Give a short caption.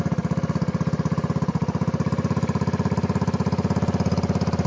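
A 150cc single-cylinder dune buggy engine with a gutted exhaust idles steadily with a rapid, rough putter. It runs on old gas and has just been cold-started after months in storage.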